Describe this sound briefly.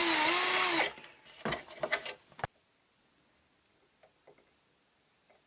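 Cordless drill/driver boring a small hole into a hard plastic post, its motor whine wavering in pitch as the bit bites.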